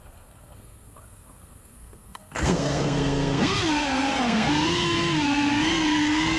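An FPV quadcopter's brushless motors spin up suddenly about two and a half seconds in, then a steady high whine that dips and rises in pitch as the throttle changes and settles into a wavering drone-motor hum. Before that, only faint outdoor background.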